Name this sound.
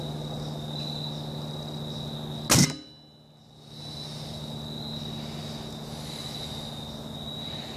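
compound bow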